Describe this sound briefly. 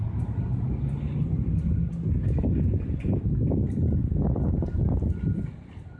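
A large vehicle's engine running.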